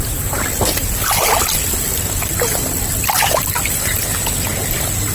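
Water sloshing twice as someone wades through a flooded water spinach patch, two short splashy swishes over a faint steady background.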